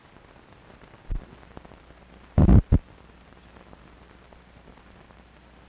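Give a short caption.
Old film's optical soundtrack running over the countdown leader: a faint steady hiss broken by sharp pops and crackles from dust and scratches on the print.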